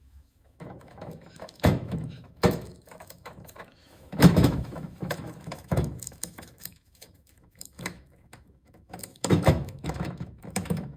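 Koro Max Prime coffee vending machine's front door being pushed shut and locked with its service key: a series of irregular knocks and clicks of plastic and metal, the loudest about four and a half seconds in.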